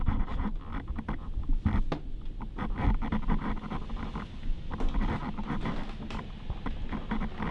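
Irregular scraping, rubbing and tapping noises, with a low rumble, from a hand-held camera being carried and swung about as things brush and knock against it.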